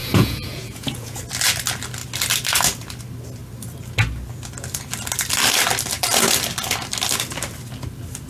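Foil trading-card pack wrappers crinkling and tearing as packs are ripped open by hand, in short separate rustles with a denser run after the middle, over a faint steady low hum.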